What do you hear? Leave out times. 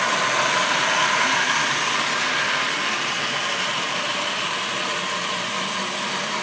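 Model railway trains running: a steady mechanical whirr and clatter of small electric locomotive motors and wheels on the track.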